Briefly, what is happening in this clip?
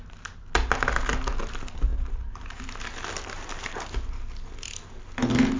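Plastic mailing bag being slit and pulled open by hand.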